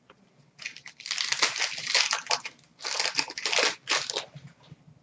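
Trading cards and their packaging being handled: rustling and crinkling in three short spells.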